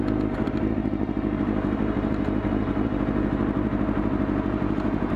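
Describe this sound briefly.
Motorcycle engine running steadily while the bike is ridden along.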